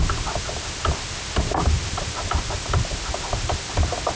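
Stylus writing on a tablet screen: a string of small, irregular taps and scratches with a few short squeaks as the pen forms letters.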